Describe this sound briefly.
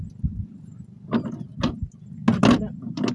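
Knocks and clatter of gear being handled in a wooden outrigger boat: a single knock.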